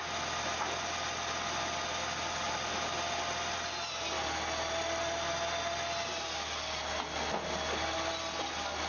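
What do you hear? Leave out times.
Band saw on a firewood-processing machine running steadily while cutting blocks of firewood. Its hum sags slightly in pitch several times as wood is pushed into the blade, over a constant rasp of sawing.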